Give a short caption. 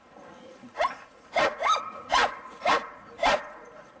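A team of sled dogs barking in sharp bursts, with yips and whines in between: excited harnessed dogs eager to run.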